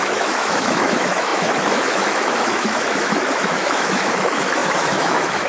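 Fast-flowing, muddy river water rushing and splashing steadily.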